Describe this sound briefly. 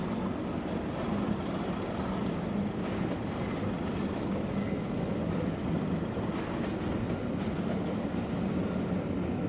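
Class 37 diesel-electric locomotive with its English Electric V12 engine running as it hauls a rake of coaches slowly past, its wheels clattering and squealing over pointwork. There is a brief toot on the horn.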